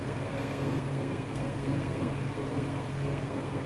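Steady low hum of running machinery, an even drone with no change in pitch or loudness.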